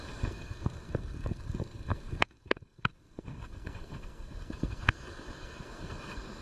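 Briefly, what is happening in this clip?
Wind buffeting the microphone over breaking surf.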